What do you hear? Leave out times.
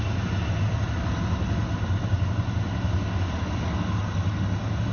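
CH-47 Chinook helicopter running on the ground with its rotors turning: the twin-rotor helicopter's steady engine and rotor noise, with no change in pitch or level.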